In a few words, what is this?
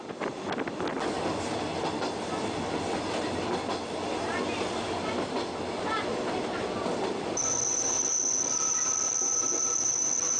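train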